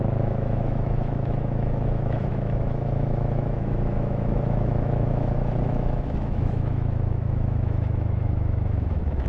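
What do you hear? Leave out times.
Kawasaki Versys 650's parallel-twin engine running under way, heard from the rider's seat.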